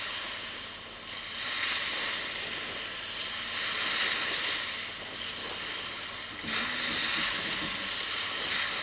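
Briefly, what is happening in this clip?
Small sea waves washing onto a shelly sand beach.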